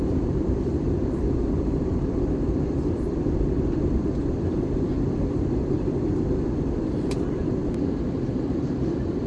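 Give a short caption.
Steady cabin noise of an Airbus A321neo on approach, heard from a window seat inside the cabin: a constant low drone of the engines and the airflow over the fuselage, unchanging in level.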